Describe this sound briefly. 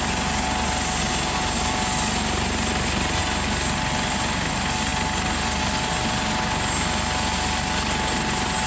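Turbine helicopter running on the ground with its rotor turning.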